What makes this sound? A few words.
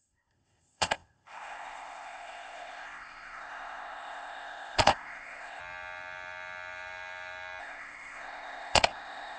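electric buzz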